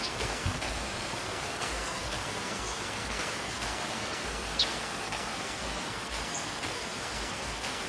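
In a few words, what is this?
ambience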